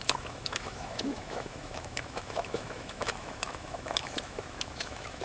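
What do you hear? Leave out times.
Close-miked eating: chewing bread soaked in chicken curry, with many small sharp mouth clicks and smacks.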